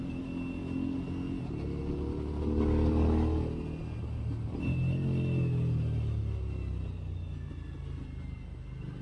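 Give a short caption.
Suzuki V-Strom 1050XT's V-twin running through a Dominator ST round slip-on exhaust under way.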